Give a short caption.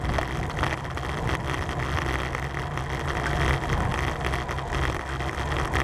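Steady rush of wind over the microphone of a camera on a racing bicycle at speed, mixed with a constant low hum from the tyres and drivetrain.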